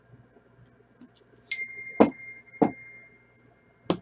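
A single bright ding that rings on with a clear steady tone for about two seconds, with two knocks close together after it and another knock at the very end.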